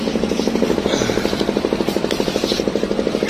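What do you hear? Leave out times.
A small engine running steadily with a rapid, even chugging, and a couple of sharp clicks.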